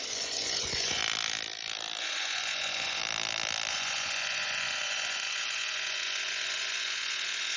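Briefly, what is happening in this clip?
Hilti rotary hammer in hammer mode driving a steel lightning-protection earth rod down into the ground, running steadily.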